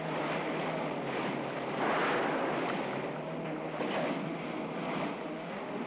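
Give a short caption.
Boat engine running, its pitch dipping and rising several times as the throttle changes, with repeated surges of splashing water and spray.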